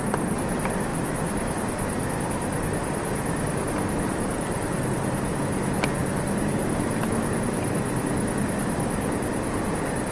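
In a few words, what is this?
background noise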